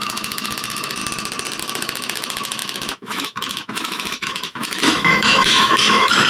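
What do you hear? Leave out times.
Small rotary tool with a cutting disc running as it slits a seized steel bushing on a planer feed roller shaft.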